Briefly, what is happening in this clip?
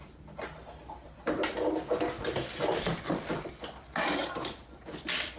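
Siberian husky eating from a stainless steel bowl set in a raised feeder stand.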